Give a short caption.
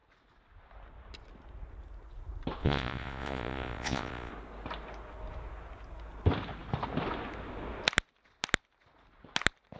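Rifle shots fired one at a time at an uneven pace.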